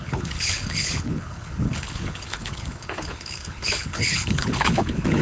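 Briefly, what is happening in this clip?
A fishing reel working while a hooked fish is still fighting: several short bursts of high-pitched whirring from the reel's mechanism, over a low steady rumble.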